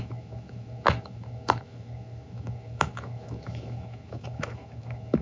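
Silicone pop-it fidget toy having its bubbles pressed by fingers: about six sharp, separate pops at irregular intervals, over a faint steady hum.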